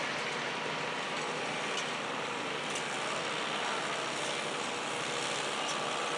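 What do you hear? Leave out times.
Diesel garden tractor engine working steadily under load as it drags a weight sled over dirt.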